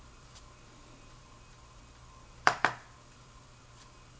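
Two sharp clicks in quick succession about halfway through, from a large military knife and its sheath being handled, over faint room noise.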